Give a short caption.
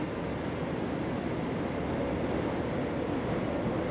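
Running noise heard inside a moving Seoul Metro 2000-series subway car (rheostatic-control stock): a steady rumble of wheels on the rails and the car's running gear, even in level throughout.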